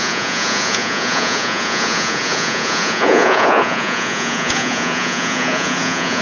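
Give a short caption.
Oxy-fuel torch flame hissing steadily while it heats the tang of a hardened leaf-spring knife blade, drawing the temper back so the tang can be drilled.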